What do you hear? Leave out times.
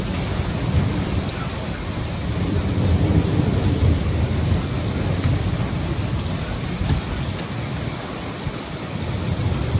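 Heavy rain pouring steadily.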